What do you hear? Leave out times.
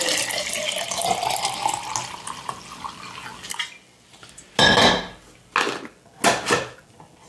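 Yeast starter poured from a glass flask into a glass mason jar, the splashing rising steadily in pitch as the jar fills.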